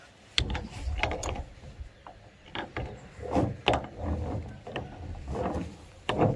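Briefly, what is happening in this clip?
Irregular metal clicks and short grating creaks as a motorcycle muffler is twisted by hand against slip-joint pliers gripping its rusty inlet pipe in a bench vise.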